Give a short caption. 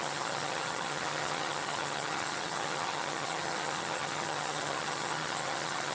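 Fast-flowing river water rushing over shallow rapids, a steady, unbroken rush of water noise.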